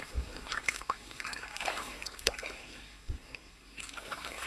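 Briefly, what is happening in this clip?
Water sloshing and splashing in a shallow muddy stream, in irregular bursts with quieter gaps between.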